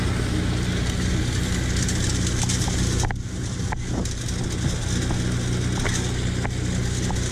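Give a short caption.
Leyland 272 tractor's diesel engine running steadily at working speed as it tows a wheel rake past, its rumble louder and rougher as it passes close.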